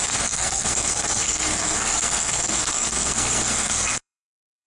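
Vegetables (shredded cabbage, capsicum, carrot and onion) sizzling in hot oil in a wok, a steady hiss with small scattered crackles. The sound cuts off suddenly about four seconds in.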